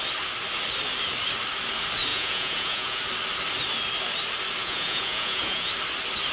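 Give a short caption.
High-speed dental drill whining as it cuts through a dental bridge to section it. Its pitch repeatedly dips and climbs back as the bur bears on and eases off, over a steady hiss.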